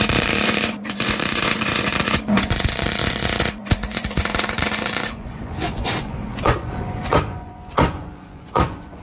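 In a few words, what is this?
hammer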